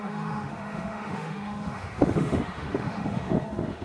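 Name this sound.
cattle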